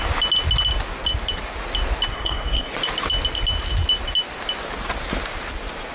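A small metal bell on a German Shepherd's gear jingling in quick, irregular rings at one fixed pitch as the dog shifts about, dying away in the last second or so.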